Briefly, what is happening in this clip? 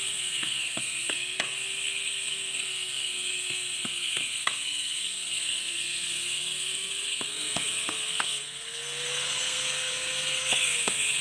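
A steady, high rattling buzz with a lower tone that slowly wavers up and down, of unclear source. Scattered sharp clicks come from hand tools and copper winding wire being cut and worked out of an old water-pump motor's stator.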